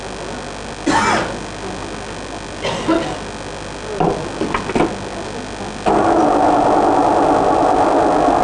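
A few clinks and knocks of a bowl and utensils being handled, then an electric stand mixer switched on about five and a half seconds in, its motor running steadily.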